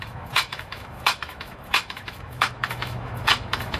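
Daisy 880 multi-pump air rifle being pumped: the forend pump lever is swung open and shut stroke after stroke, each stroke ending in a sharp click, about one every 0.7 seconds, five times. The pumping builds up air pressure for a full 10-pump shot.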